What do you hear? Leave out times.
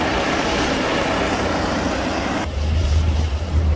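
Heavy diesel engine of earthmoving machinery running steadily with a deep drone, its note and load shifting abruptly a few times.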